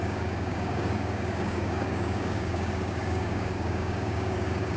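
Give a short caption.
Heavy diesel concrete-placing machinery, a concrete pump truck among it, running steadily: an even engine drone with a steady hum, unchanging throughout.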